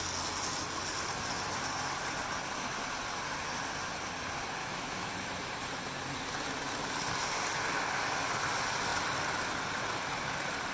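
Model trains running on the layout: a steady whirr of motors and wheels on the rails that swells as a black 4-6-4 Hudson steam locomotive passes, about seven to nine seconds in.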